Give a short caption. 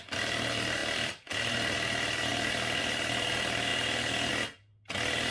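Nanwei cordless impact wrench, used as an impact driver with a 14 mm socket, hammering a 3-inch hex-head lag screw into hard timber.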